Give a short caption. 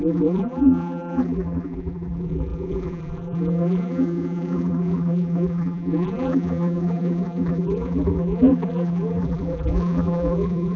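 Two-stroke mountain snowmobile engine under throttle in deep powder.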